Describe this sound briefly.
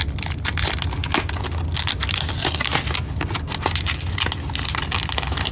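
Plastic blister and cardboard packaging of a trading-card box being torn open and handled.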